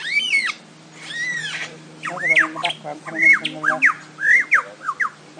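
Superb lyrebird singing a varied string of loud whistled calls. Two arching notes come first, then a quicker run of sharp upward and downward sweeps.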